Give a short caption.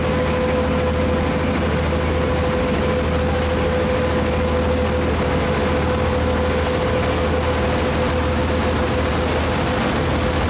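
Tour boat's engine running steadily, a constant low hum with a steady whining tone above it and an even hiss.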